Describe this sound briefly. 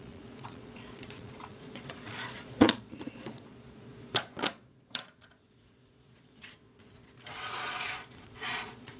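Hands handling a computer mouse's braided cable and USB plug over a wooden desk: a few sharp knocks and clicks.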